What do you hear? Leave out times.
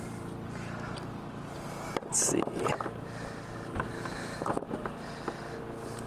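Plastic MC4 solar-cable connectors and inline fuse holders being handled: scattered sharp clicks and short knocks as the connectors are pulled apart and pushed together, with cable rustling and scraping. A steady low hum runs underneath.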